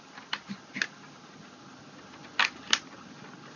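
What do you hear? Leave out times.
Border Collie puppies play-fighting on grass, with scattered short sharp sounds.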